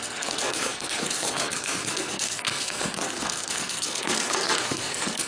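Hoofbeats of a paint horse moving steadily around a sand-and-dirt arena footing, a continuous run of dull, uneven thuds.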